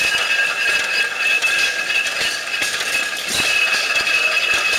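Antique flywheel engines and belt-driven machinery running: a steady clatter of small knocks and rattles, with a steady high whine running through it.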